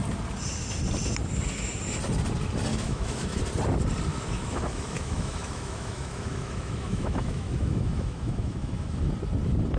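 Wind buffeting the microphone of an Insta360 X3 360 camera carried on a moving e-bike: a steady, loud low rumble.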